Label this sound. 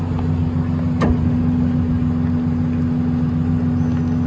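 diesel engine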